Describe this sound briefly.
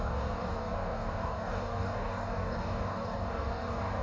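Quadcopter drone's electric motors and propellers humming steadily, heard close up through the drone's own onboard camera.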